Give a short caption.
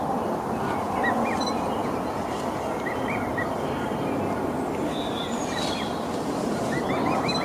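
Steady background hiss with brief high bird chirps and calls scattered through it.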